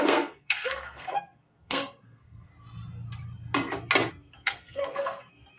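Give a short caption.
Steel spoon and ladle scraping and clinking against the sides of an aluminium pot as chunks of marinated chicken are stirred together with the masala, in a series of irregular scrapes and knocks.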